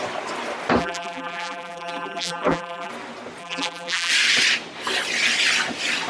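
A handheld shower head knocking twice against the tub, then a short hiss of spray a little after three and a half seconds in, with light handling and rubbing noise.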